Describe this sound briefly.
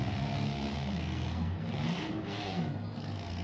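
Demolition derby cars' engines revving hard, several at once, their pitch rising and falling again and again as the cars push and ram. There are a few sharp bangs of cars hitting.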